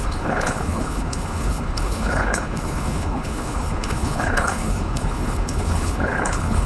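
Airbrush compressor running: a steady low hum with an even hiss of air, and a faint short chirp about every two seconds.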